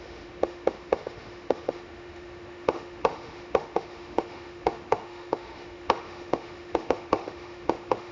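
A stylus tapping and clicking on a tablet screen during handwriting: sharp, irregular clicks at about three a second, with a short pause near the middle, over a faint steady hum.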